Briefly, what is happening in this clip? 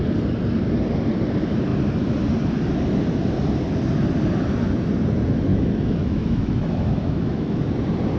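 Steady rushing roar of ocean surf on the beach with wind buffeting the microphone, the low rumble strongest.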